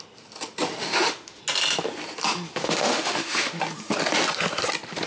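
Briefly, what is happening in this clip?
Paper and cardboard packaging being handled and opened by hand: irregular rustling and crinkling bursts.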